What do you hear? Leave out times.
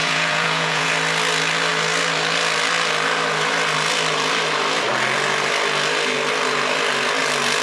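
Mud truck's engine at full throttle pulling a weighted sled.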